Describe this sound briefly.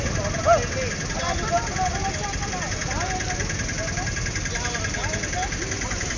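Several men's voices talking in the background over a steady low rumble.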